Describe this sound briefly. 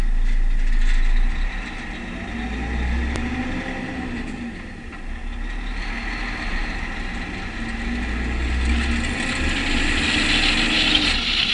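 Volvo FH16 700 truck's 16-litre straight-six diesel engine pulling away on a snowy road.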